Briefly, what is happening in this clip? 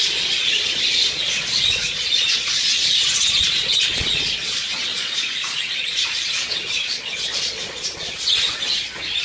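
Budgerigars chattering steadily, over wing-flapping and splashing as a budgie bathes in a small dish of water.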